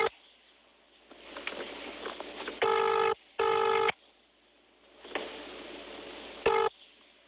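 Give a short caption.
Telephone ringback tone heard down the phone line.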